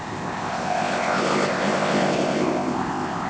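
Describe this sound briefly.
Highway traffic: heavy trucks and cars driving past, engine note and tyre noise swelling and fading as each passes.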